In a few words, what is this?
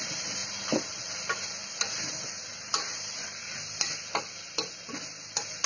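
stirring spoon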